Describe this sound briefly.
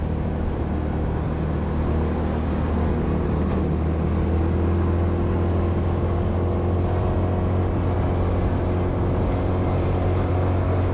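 A road vehicle driving, heard as a steady low engine drone and road rumble.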